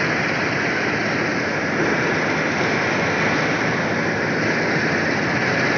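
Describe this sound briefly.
Preet 987 combine harvester running while cutting wheat: a steady, loud mix of engine and threshing machinery noise.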